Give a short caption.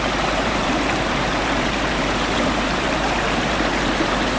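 Small forest stream running, a steady rush of flowing water.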